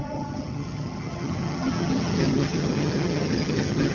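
A diesel locomotive's horn ending in the first half-second, then the locomotive and its passenger coaches passing close by: a loud, steady rumble of engine and wheels on the rails.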